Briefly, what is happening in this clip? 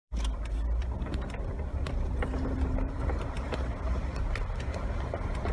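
Jeep Wrangler JK Rubicon driving along a gravel road, heard from inside the cab.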